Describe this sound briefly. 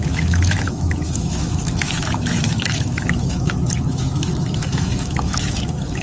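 Wet sand-and-cement chunks being squeezed and crumbled by hand in a basin of water, with water sloshing and trickling. Many small sharp crackles sound as the pieces break apart.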